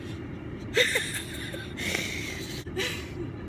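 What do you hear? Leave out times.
Car engine idling, heard from inside the cabin as a steady low rumble.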